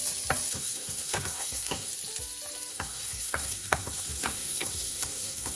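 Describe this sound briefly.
Diced onion and garlic sizzling in hot oil in a nonstick frying pan, stirred with a wooden spoon that taps and scrapes against the pan again and again.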